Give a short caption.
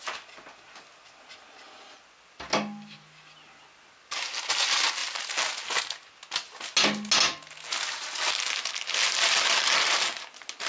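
Cooked spaghetti tipped into an oiled frying pan and stirred with a spatula: sharp knocks and scrapes of utensils against the pan.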